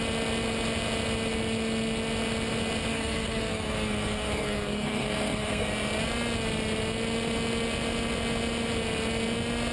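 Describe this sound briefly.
Electric motor and propeller of a SkyWalker FPV model plane in flight: a steady whine under heavy wind rush on the onboard camera.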